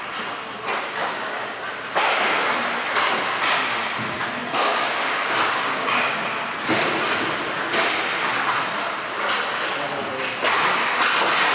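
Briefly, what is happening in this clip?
Ice hockey on-ice play: skate blades scraping and carving the ice under repeated sharp cracks of sticks and pucks and thuds against the boards, many times over.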